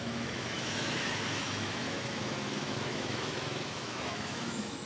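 Motor scooters running past close by, with their small engines humming over a steady wash of street noise.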